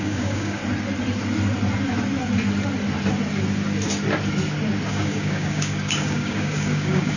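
Motorised spinning cat toy, a toy bird circling on an arm, running with a steady hum. A few sharp taps come about halfway through, as the cat swats at the toy.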